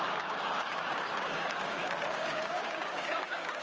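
Large audience applauding and laughing, the applause slowly tailing off toward the end.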